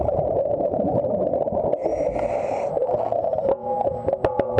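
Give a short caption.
Underwater gurgling and hiss from a scuba diver's exhaled bubbles, heard through the water.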